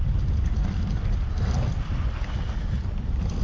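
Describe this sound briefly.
Wind rumbling steadily on a GoPro's microphone while cycling. Scattered knocks and rattles come from the bicycle rolling over a sandy dirt road.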